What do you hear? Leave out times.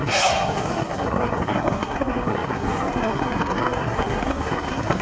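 A car driving through a narrow rock tunnel: steady engine and tyre noise throughout.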